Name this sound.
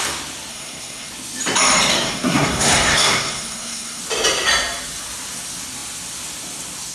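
dishes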